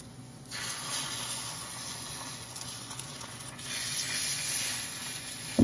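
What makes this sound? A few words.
egg frying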